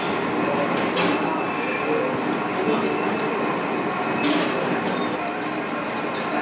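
Street ambience through a camcorder microphone: a steady rushing noise with faint high whines that come and go, and two brief sharp clicks, one near one and a half seconds in and one about four and a half seconds in.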